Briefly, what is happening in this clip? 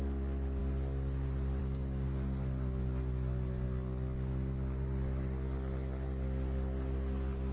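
Light sport aircraft's piston engine and propeller running at steady power, heard from inside the cabin.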